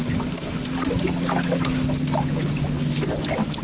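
Small irregular water pats and light ticks against a steady low hum, with faint squeaky bits, as a fish is played from the boat.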